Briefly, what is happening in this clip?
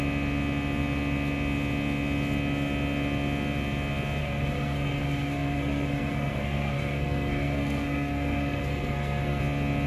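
Steady drone of an airliner's engines heard inside the cabin in flight, a low even rush with a constant hum under it.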